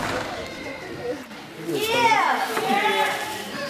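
Excited voices shouting and whooping, with high, steeply sliding cries about halfway through.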